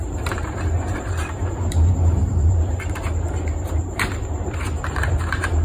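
Light plastic clicks and taps as toy doctor-set pieces, a plastic stethoscope among them, are pressed into the moulded slots of a plastic carry case, with a few sharper clicks past the middle.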